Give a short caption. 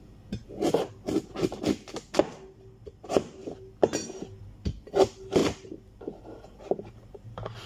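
Metal cleaver chopping peeled taro into chunks on a wooden cutting board.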